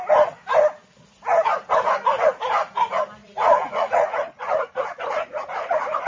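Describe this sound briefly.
A pack of hunting dogs barking and yelping almost without pause.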